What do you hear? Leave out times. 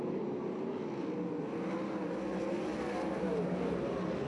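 A pack of sprint car V8 engines racing together, a steady mixed engine note whose pitches rise and fall as the cars run the oval.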